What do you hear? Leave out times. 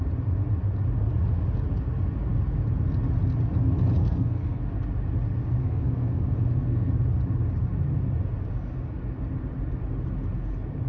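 Car driving along a country road: steady low engine and tyre rumble, with a few brief knocks from the road surface.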